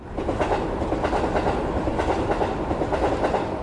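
Train rolling along the track: a steady rumble with a dense clatter of wheels on rail, starting suddenly a moment in.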